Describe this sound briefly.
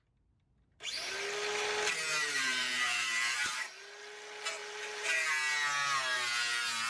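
Angle grinder cutting into the steel of the bonnet-latch panel, its whine dropping in pitch as the disc bites.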